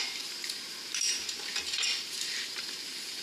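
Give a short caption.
Steel axle shaft and U-joint clinking against a bench vise as they are turned over and repositioned.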